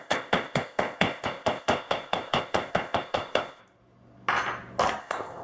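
Rapid, even hammer taps on a metal snap setter, about five a second, setting the flat stud half of a line 20 snap through leather laid directly on a stone countertop. The taps stop about four seconds in, followed by two brief handling noises.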